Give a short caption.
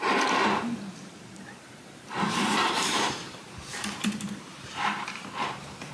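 A spoon stirring yogurt and granola in a glass mug.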